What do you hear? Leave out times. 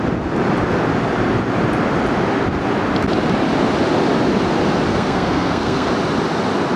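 Ocean surf breaking and washing ashore, a steady rushing.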